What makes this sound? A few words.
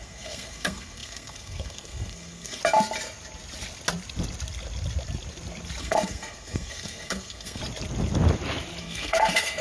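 bamboo water seesaw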